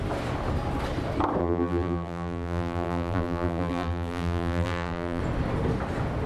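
Bowling alley din: bowling balls rolling down the lanes with a steady rumble, broken by several sharp clatters of pins being struck.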